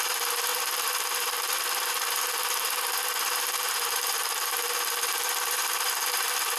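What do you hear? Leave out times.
Cine film projector running: an even, unchanging mechanical whirr with a few steady hums in it.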